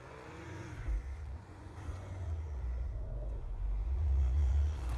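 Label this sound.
car engine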